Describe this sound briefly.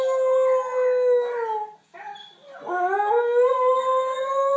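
Dog howling.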